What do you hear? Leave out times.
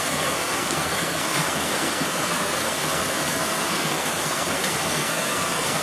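Small waterfall pouring down a rock cleft and splashing into a pool.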